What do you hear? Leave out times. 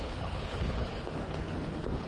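Rain falling on an umbrella held just above the microphone, scattered drops ticking on the fabric over a steady low rumble.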